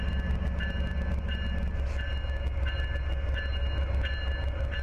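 Amtrak train led by an ACS-64 electric and a P42DC diesel locomotive standing ready to depart, with a steady low engine rumble. A high ringing tone repeats about every two-thirds of a second over it.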